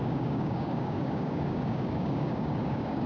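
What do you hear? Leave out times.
Skeeter bass boat running at speed: a loud, steady rush of wind, water and motor noise.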